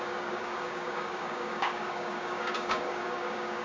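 14-inch Delta bandsaw running with no wood in the blade, a steady motor hum. A few light clicks come about two seconds in and again just before three seconds.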